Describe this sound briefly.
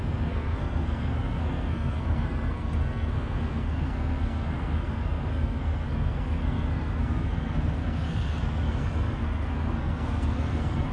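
Steady low rumble of vehicle and traffic noise, with a constant deep hum like an idling engine and no distinct events.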